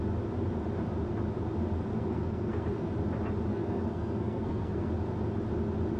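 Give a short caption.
Hoover Link X Care HLX C10DRGR condenser tumble dryer running mid-cycle on a load of shirts: a steady motor and fan hum with light, irregular clicks as the shirts tumble in the drum.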